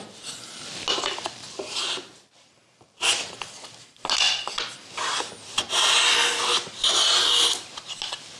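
Hand plane shaving wood on a shooting board: several short scraping strokes, the longest two near the end, with sharp knocks of wood and tool being set down and repositioned between them.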